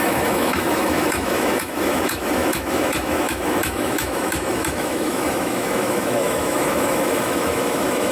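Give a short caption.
A hammer strikes a torch-heated nail about a dozen times in quick succession, bending it over the foot of an anvil.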